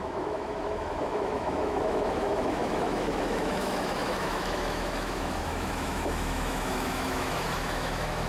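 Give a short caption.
GWR Class 166 Turbo diesel multiple unit running past the platform.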